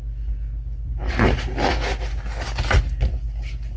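Stiff card pages of a picture book being turned by hand: a few short papery swishes, with a sharper flap near the end as the page lands.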